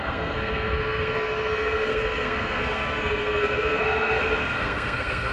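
Wedico CAT 345 RC hydraulic excavator model working: a steady electric whine with a low rumble beneath, its pitch stepping slightly a few times as the boom and arm move.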